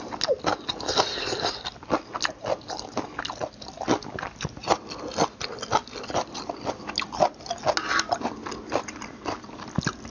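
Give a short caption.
Close-miked ASMR eating: continuous rapid, wet chewing and crunching of spicy ramyun noodles and napa cabbage kimchi.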